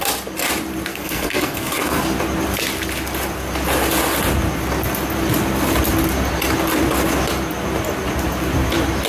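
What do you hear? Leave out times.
Irregular clicks, taps and light rattles of wires and breakers being handled inside a metal circuit breaker panel, over a faint steady hum.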